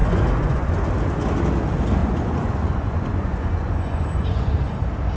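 Steady low rumble of street traffic with wind buffeting the microphone while riding a bicycle.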